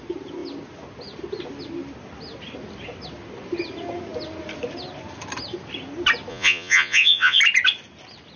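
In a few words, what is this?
bulbul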